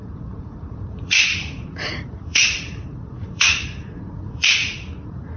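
Five sharp clicks about a second apart, each dying away quickly.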